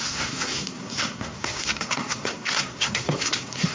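Shoes scuffing and stepping on a concrete shot put circle as a thrower moves through a shot put throw: a run of irregular scrapes and clicks.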